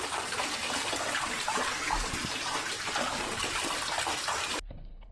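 Water running from a tap into a wooden outdoor bathtub, a steady splashing rush that cuts off abruptly near the end.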